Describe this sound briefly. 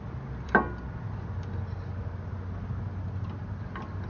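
Brake caliper being worked back over new pads onto its bracket: a few light metallic clicks and knocks.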